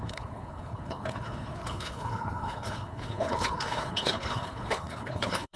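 Outdoor background noise with faint distant voices, a few light clicks and brief squeaky tones.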